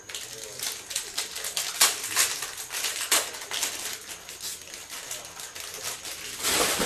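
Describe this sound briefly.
Baseball card packs and cards being handled at a table.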